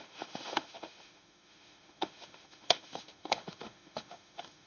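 Small scissors snipping through the clear plastic tabs that hold a doll in its cardboard box backing: a string of sharp, irregular snips and clicks.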